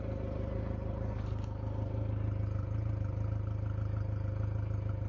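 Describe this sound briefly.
A 115 hp fuel-injected four-stroke outboard motor idling steadily, running out of the water on the trailer with a garden hose supplying its cooling water.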